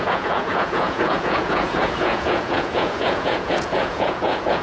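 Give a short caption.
Two steam locomotives double-heading a passenger train, working hard, their exhaust beating in a rapid, even rhythm of chuffs with steam hissing between the beats. The leading engine is an Ivatt Class 2MT 2-6-0.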